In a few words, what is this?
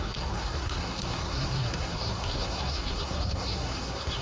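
bird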